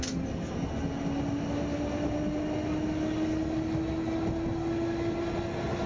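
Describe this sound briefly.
HÉV electric suburban train heard from inside the carriage, running and picking up speed. Its motor whine rises slowly in pitch over steady rumbling running noise.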